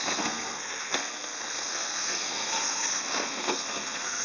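RC short-course trucks racing on a dirt track, their motors whining in pitches that rise and fall as they speed up and slow down, over steady tyre and dirt noise with a few brief knocks.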